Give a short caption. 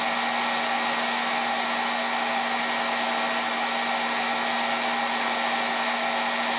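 Braun Type 4436 600 W twin-motor bonnet hair dryer running steadily, both fan motors blowing air into its fabric hood: a constant rush of air over a steady low motor hum.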